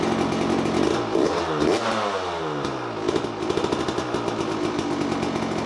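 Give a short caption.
Two-stroke dirt bike engine, a 2002 Yamaha YZ125, running through a Pro Circuit Shorty silencer with fresh packing, idling and revved with throttle blips.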